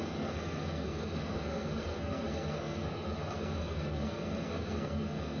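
Sel roti frying in hot oil in an iron kadai over a gas burner: a steady low roar with the oil sizzling.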